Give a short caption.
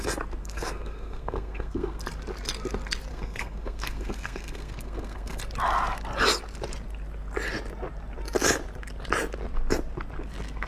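Close-miked eating of braised pig's trotters: biting and chewing of the soft skin and meat, with irregular mouth clicks and smacks and a few louder bites. A steady low hum runs underneath.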